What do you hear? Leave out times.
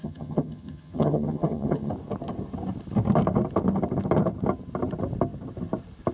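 Handling noise from a camera pole as it is moved about.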